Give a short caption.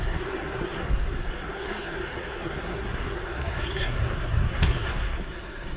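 A vehicle engine idling steadily with a low rumble and a faint constant hum, with a few faint bird chirps now and then.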